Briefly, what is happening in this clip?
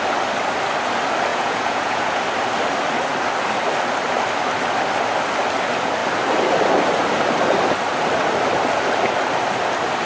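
Steady rush of a river flowing over a stony bed.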